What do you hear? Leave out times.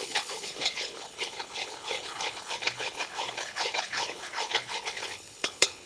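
A metal spatula stirs and scrapes sliced onions, garlic and ginger around a black wok in a stream of quick strokes, over a light frying sizzle.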